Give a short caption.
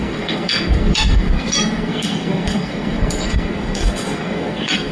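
Metal spoons and forks clinking and scraping against ceramic dinner plates as people eat, in a dozen or so irregular sharp clinks.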